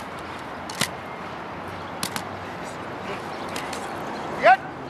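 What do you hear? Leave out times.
Dog working a decoy in bite training: scuffling with scattered sharp clicks and slaps.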